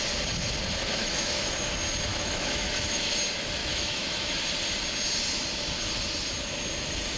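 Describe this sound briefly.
Eurocopter EC130 air-ambulance helicopter running on the ground with its rotor turning: a steady high turbine whine over the rotor's rushing wash.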